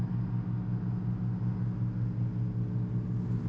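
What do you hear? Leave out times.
Ferry's engine running under way, a loud steady low drone.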